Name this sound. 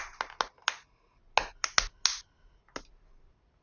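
model kit parts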